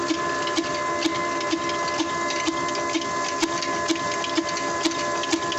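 Old black 26 HP desi horizontal single-cylinder diesel engine with large flywheels running steadily, a sharp knock about twice a second over a steady whine, belt-driving a chakki flour mill.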